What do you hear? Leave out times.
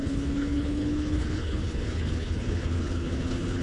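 Honda CBR250R's 250 cc single-cylinder DOHC engine accelerating hard from a standing start, its pitch climbing in each gear. There are four upshifts, each a short dip in pitch, coming further apart as the bike gathers speed. Wind rush builds over the engine as the speed rises.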